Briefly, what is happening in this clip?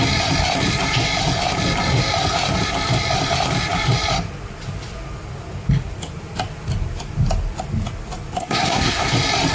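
FUMA ZCUT-10 automatic rotary-disc tape cutter running, its motor whining steadily with fine mechanical ticking as it feeds and cuts tape pieces onto its disc.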